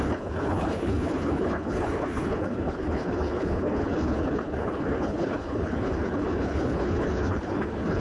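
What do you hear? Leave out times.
Passenger coach wheels running over the rails, heard through an open window: a steady loud rumble with rapid clicks over the rail joints.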